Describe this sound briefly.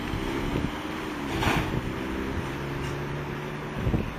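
Vehicle noise from a moving vehicle: an engine running with a hum that shifts in pitch, road noise, and wind rumbling on the microphone.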